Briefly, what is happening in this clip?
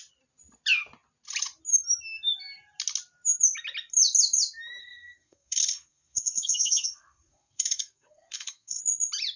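Brown-chested jungle flycatcher calling: a long run of sharp clicks mixed with short, high chirped and trilled phrases, with brief pauses between. These are the calls of a male stirred up by a female placed beside its cage.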